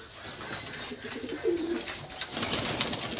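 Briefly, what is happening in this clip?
A flock of domestic pigeons cooing in a loft, several low coos one after another.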